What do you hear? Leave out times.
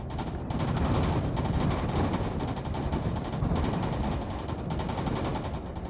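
Dense rapid rattling over low rumble inside a moving double-decker bus's upper deck. The rattle eases briefly a few times.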